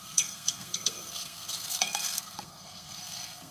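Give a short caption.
Rice being stirred with a spoon in a pot of boiling water: a steady hiss.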